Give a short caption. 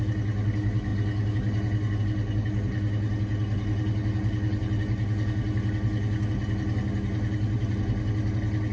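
Fox-body Ford Mustang engine cold-started.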